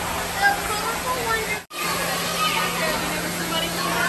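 Indistinct chatter of many voices in a busy indoor space, with no clear words. The sound drops out briefly about two seconds in, and after that a steady low hum runs under the chatter.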